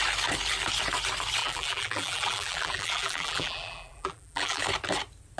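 Soapy foam of hand soap, cocoa and hand sanitizer fizzing and crackling as its bubbles pop while it is stirred, a dense stream of fine ticks that thins out about four seconds in with two brief breaks.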